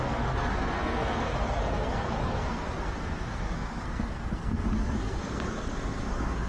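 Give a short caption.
Road traffic noise, cars running around a roundabout, picked up by a cyclist's GoPro microphone.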